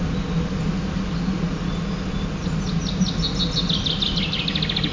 Sound of a rural landcape from a quiet road on a sunday afternoon.